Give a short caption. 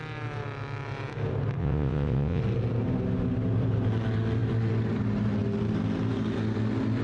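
Several compact stock cars racing on a dirt oval, their engines running together and rising and falling in pitch as they accelerate and lift around the track.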